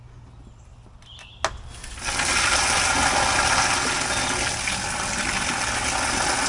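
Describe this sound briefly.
Rainwater pooled on a sagging tarp roof pouring off its pulled-down edge onto the ground. A short snap comes just before.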